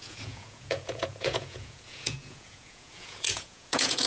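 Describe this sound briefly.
Scattered clicks and knocks from a manual-focus Voigtländer Nokton lens being twisted onto a Fujifilm X-Pro3's bayonet mount.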